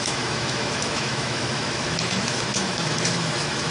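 A few light, scattered plastic clicks and taps of hands pulling the battery out of a Samsung Galaxy Player 4.0 media player and handling its case.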